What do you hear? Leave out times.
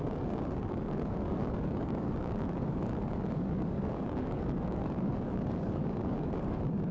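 Steady low rumble of a car driving at highway speed, heard inside the cabin: tyre and engine noise holding even with no change in speed.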